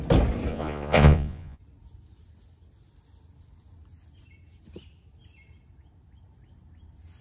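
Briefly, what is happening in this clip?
Rear cargo door of a Ford van being handled and shut.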